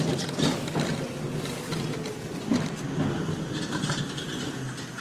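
New York City subway train running at speed: a steady rumble of wheels on rail with scattered clacks, slowly fading.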